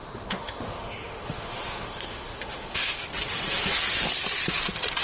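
A metal roasting pan being handled in a wood-fired brick oven, with a few light clicks and scrapes. About two and a half seconds in, a loud crackling sizzle of meat roasting in the hot pan starts, then cuts off suddenly near the end.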